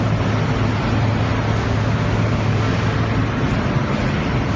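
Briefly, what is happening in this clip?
PE film recycling and washing line running: a steady, loud machinery din of electric motors and conveyors with a strong low hum.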